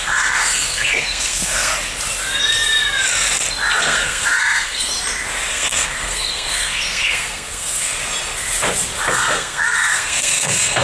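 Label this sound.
crow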